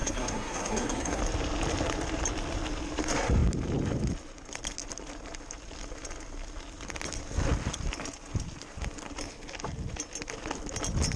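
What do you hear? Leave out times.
Electric BMX bike ridden fast over a gravel trail: a steady motor whine over tyre crunch and frame and chain rattle.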